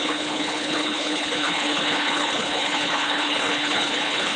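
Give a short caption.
Food processor motor running steadily at speed with a constant hum, whipping garlic as oil is drizzled in to emulsify it into toum.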